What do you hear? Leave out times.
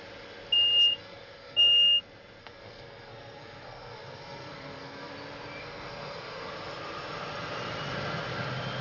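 Pratt & Whitney PT6A-11 turboprop engine in a battery start.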